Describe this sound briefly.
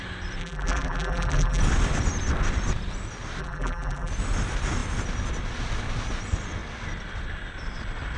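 Wind buffeting the microphone of a camera riding on a ParkZone T-28 Trojan foam RC plane, a heavy, uneven rumble that swells and fades. Over it runs the thin high whine of the plane's electric motor and propeller, wavering up and down in pitch.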